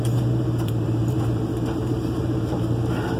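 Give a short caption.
A steady low machine hum made of several even tones.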